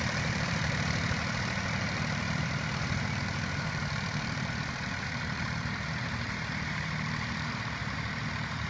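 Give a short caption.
Three-cylinder diesel engines of Nuffield tractors running steadily under load while pulling ploughs.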